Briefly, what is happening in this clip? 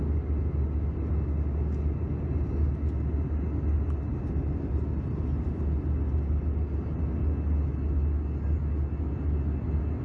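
Airbus A320 in flight heard from inside the passenger cabin: a steady low rumble of jet engine and airflow noise with a faint high whine.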